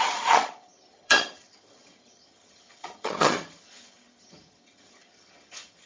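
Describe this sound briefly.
A wide knife spreading drywall joint compound along a ceiling crack.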